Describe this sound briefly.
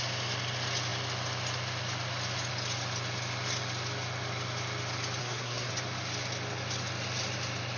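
International Harvester four-wheel-drive tractor's turbocharged diesel engine running steadily while it pulls a chisel plow.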